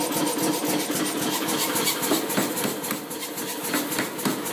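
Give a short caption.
A power hammer's motor hums steadily.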